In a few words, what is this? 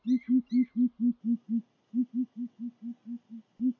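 greater coucal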